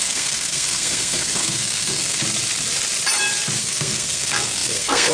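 A frozen pepper-and-onion blend and tater tots sizzle steadily on a hot flat-top griddle. A metal spatula scrapes across the griddle as the food is moved around, with a few sharp metallic clinks in the second half.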